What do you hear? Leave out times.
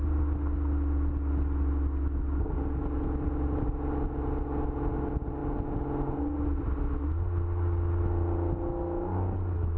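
Nissan Maxima's 3.5-litre V6 engine and exhaust during a drive.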